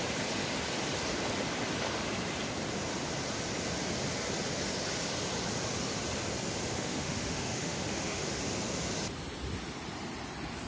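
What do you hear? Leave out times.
Muddy floodwater torrent rushing over rocks and stones: a loud, steady rush of water.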